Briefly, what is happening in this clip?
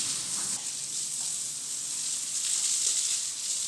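Water spraying from a garden hose onto a wet tiled floor.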